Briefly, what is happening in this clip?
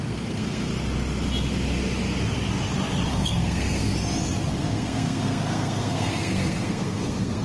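Highway traffic: motorbikes, cars and trucks going by one after another, the noise swelling and fading as each passes.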